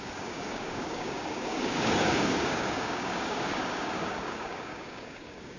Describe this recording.
The sea, beginning to reach the low tide, on the big Kora karola beach.